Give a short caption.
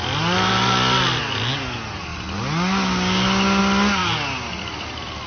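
Gas chainsaws limbing a felled cedar, revving up and falling back over and over as branches are cut, with stretches held at steady high revs in the cut.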